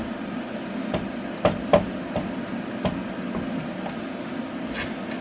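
Marker writing on a whiteboard: a few short taps and scratchy strokes spaced over several seconds, over a steady low room hum.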